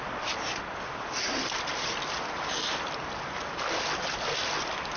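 Loose soil and debris scraping and rustling as a person shifts about in a dirt pit: several short scrapes over a steady hiss.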